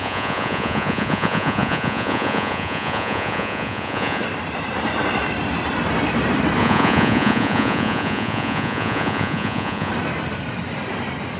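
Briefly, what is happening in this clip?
Intermodal freight train cars rolling past: a steady rumble of steel wheels on rail with a running clickety-clack of wheels over rail joints, swelling and easing slightly as the cars go by.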